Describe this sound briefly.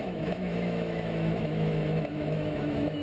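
Porsche 911 GT3 Cup race car's naturally aspirated flat-six, heard from inside the cockpit at racing speed. The revs climb and fall repeatedly as the car accelerates, changes gear and brakes for corners.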